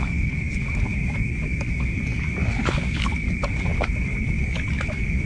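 A steady, high-pitched chorus of night insects in a rice field, with scattered short clicks and rustles from people moving through the vegetation.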